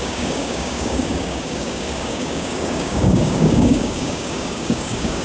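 Storm wind buffeting the microphone as a continuous low rumble, swelling into a stronger gust about three seconds in.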